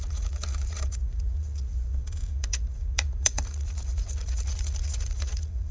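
Scattered light clicks and taps of small screws and a screwdriver being handled at a laptop's hard-drive bay, over a steady low hum.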